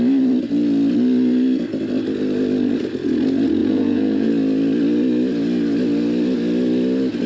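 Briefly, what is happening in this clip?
KTM XC-W enduro dirt bike engine running under load.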